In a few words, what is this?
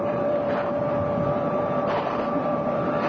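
hum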